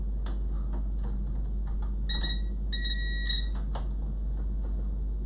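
A multimeter's continuity beeper sounding twice, a brief beep and then a longer one of about half a second, as the probe tips make contact across a connection on the amplifier's circuit board. Faint clicks of the probes tapping run through it over a steady low hum.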